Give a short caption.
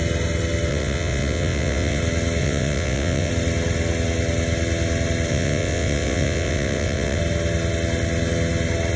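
Petrol-engine inflator fan running steadily, blowing cold air into a hot air balloon envelope during cold inflation.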